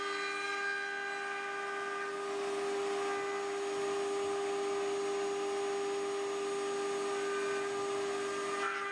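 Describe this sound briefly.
Multi-spindle 4-axis CNC wood router carving wooden furniture legs.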